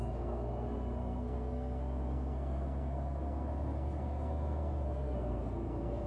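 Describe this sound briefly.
Irisbus Citelis 18M articulated city bus engine idling steadily while the bus stands still, a deep, even hum.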